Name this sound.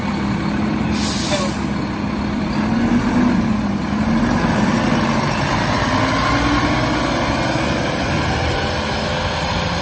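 garbage truck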